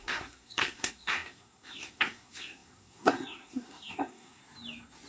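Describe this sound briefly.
Chickens clucking and peeping.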